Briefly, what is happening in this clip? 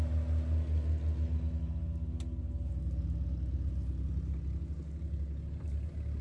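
Lifted off-road Jeep engine running at low revs, a steady deep rumble.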